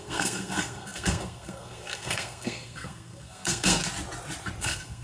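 Irregular light knocks and clicks of kitchen utensils being handled at the counter during food preparation, the loudest knock about 3.5 seconds in, over a low steady hum.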